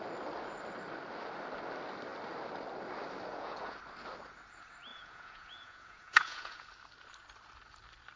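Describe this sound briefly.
Mountain bike tyres rolling over a gravel trail.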